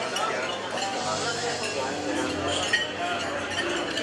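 Indistinct chatter of dinner guests, with forks and knives clinking on plates and glasses throughout and one sharper clink about three seconds in.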